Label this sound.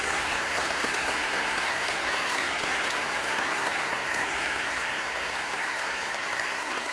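applause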